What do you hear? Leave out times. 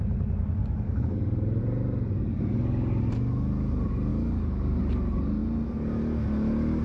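Can-Am ATV's Rotax V-twin engine running under way, its pitch rising and falling as the throttle is opened and eased off.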